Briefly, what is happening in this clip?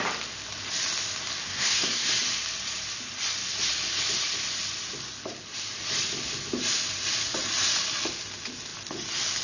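Minced pork cooking in coconut milk and red curry paste in a non-stick wok, sizzling with a steady hiss while a spatula scrapes and knocks against the pan as it is stirred.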